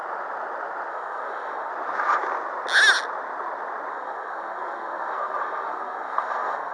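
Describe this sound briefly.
Shallow river water running steadily over stones and pebbles.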